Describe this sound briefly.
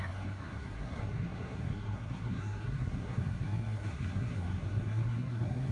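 Steady road traffic rumble.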